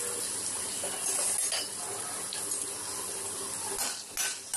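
Dried red chillies and mustard seeds sizzling steadily in hot oil in a kadai, with a couple of pops: the tempering stage. Near the end a steel spoon starts stirring them, clicking against the pan a few times.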